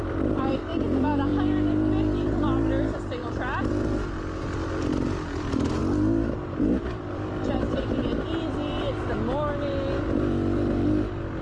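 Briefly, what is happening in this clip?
Beta Xtrainer 300 two-stroke enduro dirt bike engine heard close up from on board while riding, its revs rising and falling continuously as the rider works the throttle.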